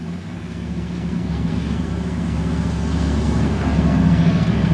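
A loud vehicle going by, its engine drone with a steady low hum growing steadily louder.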